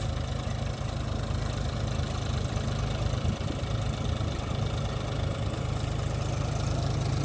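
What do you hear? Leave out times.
John Deere 5105 tractor's diesel engine running steadily under load, pulling a potato harvester.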